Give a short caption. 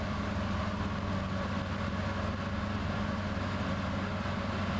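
Mount Washington Cog Railway locomotive and coach coming down the rack track, with a steady, continuous running noise and no distinct knocks.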